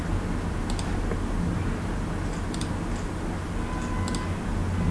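A few faint computer mouse clicks: one about a second in, then quick double clicks near the middle and near the end, over a steady low hum.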